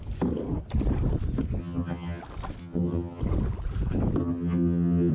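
Kayak paddle strokes splashing in the water, with wind on the microphone. Near the end a steady engine drone comes in and becomes the loudest sound.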